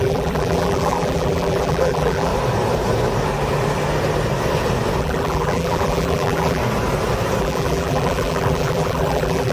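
Audi A5 engine pulling steadily at about 3,100–3,700 rpm under throttle, heard inside the cabin with road and wind noise at 65–75 mph.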